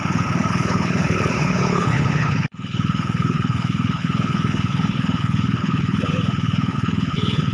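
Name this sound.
engine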